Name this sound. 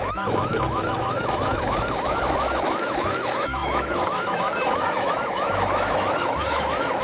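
siren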